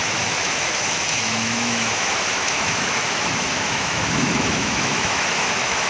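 Heavy rain pouring down in a steady hiss, with a short low rumble of thunder about four and a half seconds in.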